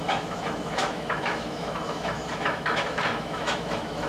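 Irregular light clicks and knocks of hand work on a wooden bunk bed frame during assembly: metal hardware and tools against the wood, about a dozen sharp taps spread unevenly.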